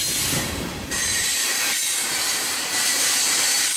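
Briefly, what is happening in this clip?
Freight train cars rolling past at close range, steel wheels clicking over the rail joints over a steady rushing noise.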